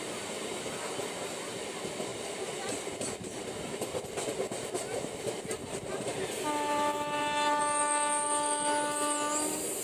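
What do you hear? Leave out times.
Local passenger train running along the track, heard from the open coach doorway: steady running noise and wheel clatter.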